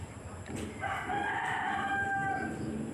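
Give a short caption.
A rooster crowing.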